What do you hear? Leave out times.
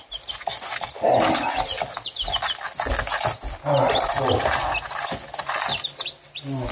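Young chicks peeping softly and repeatedly while they peck cracked corn from a plastic dish, with light tapping of beaks on the dish. A few louder knocks stand out.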